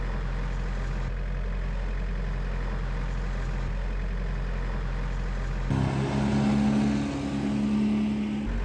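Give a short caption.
Heavy vehicle engine running steadily.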